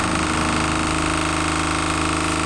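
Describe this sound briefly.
Small DC motor running steadily as it spins a ring magnet above a copper coil.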